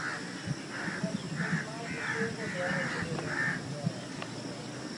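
A bird calling faintly: about six short harsh calls, roughly one every half second or so, stopping a little before the end.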